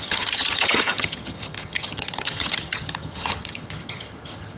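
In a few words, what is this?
card wrapper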